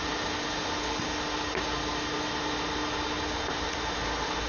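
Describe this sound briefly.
Steady blowing hiss of a hot-air rework station heating a small resistor off a laptop motherboard.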